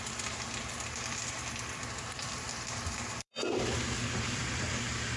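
Chicken drumsticks frying in a shallow layer of sauce in a nonstick pan: a steady sizzle with light crackles. It cuts out for an instant about three seconds in.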